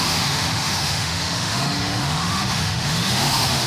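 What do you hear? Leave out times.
Several eight-cylinder demolition derby cars' engines revving together, their pitch repeatedly rising and falling as they accelerate and back up across the arena.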